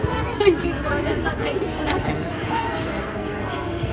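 Overlapping chatter and calls from players and spectators at an outdoor football match, with a brief louder sound less than a second in.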